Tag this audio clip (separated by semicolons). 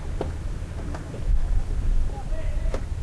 airplanes; car; pick-up; planes; traffic